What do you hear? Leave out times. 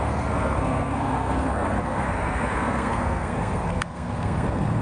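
Slow freight train rolling past at close range, caboose first.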